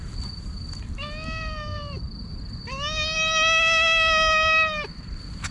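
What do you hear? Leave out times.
Brown tabby cat meowing several times, short calls that rise and fall in pitch.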